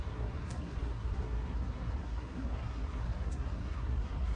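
A knife blade shaving curls off a stick of wood to make a feather stick, heard as a few faint short scrapes, over a steady low rumble.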